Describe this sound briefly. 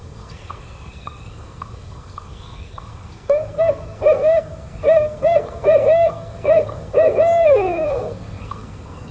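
Barred owl hooting.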